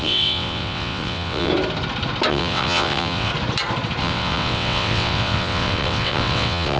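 A steady low engine rumble runs underneath, with a few light knocks and clicks from the plastic front cover of a gas water heater being handled and lifted off; the sharpest click comes about three and a half seconds in.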